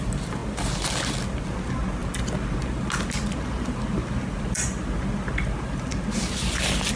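A person eating noodles by hand: quiet chewing and wet mouth clicks, with a sharper click about four and a half seconds in and a couple of short hissy noises.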